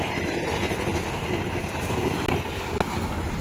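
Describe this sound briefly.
A diesel-hauled express passenger train passing at speed.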